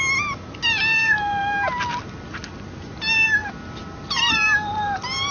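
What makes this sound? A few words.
kitten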